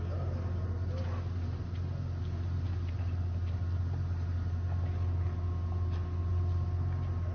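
A hearse's engine idling: a steady low hum that does not change.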